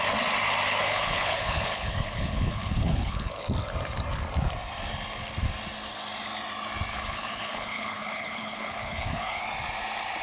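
A 24-volt DC drill motor driving a 3D-printed centrifugal water pump, running fast as it sucks air in the low water, with water splashing from the pipe into a bowl. Steady noise with a few dull thumps.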